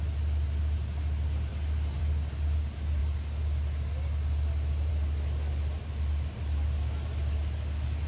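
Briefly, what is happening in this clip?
Boat engine running steadily under way on the river: a loud, continuous low drone.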